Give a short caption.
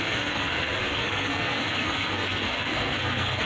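Steady mechanical din of cord-making machines running, with spinning bobbins on a yarn twisting frame.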